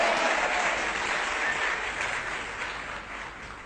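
An audience applauding: dense, steady clapping that eases slightly toward the end.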